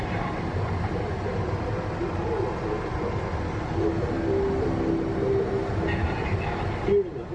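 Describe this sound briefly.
Steady low rumble of a car moving slowly, heard from inside the cabin, with faint, indistinct voices and effects in the background.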